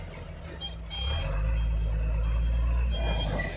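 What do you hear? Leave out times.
Tanker truck's diesel engine running under load in mud.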